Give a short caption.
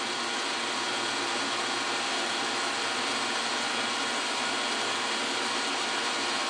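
Metal lathe running steadily during single-point threading: a continuous motor and gear hum with several steady tones.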